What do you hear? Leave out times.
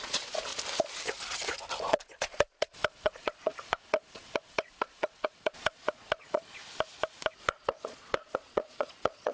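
Wooden pestle pounding in a wooden mortar.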